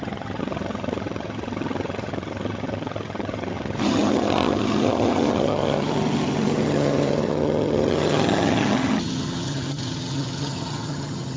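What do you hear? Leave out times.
Cabin noise of a single-engine propeller plane rolling out on landing, with a heavy rumble.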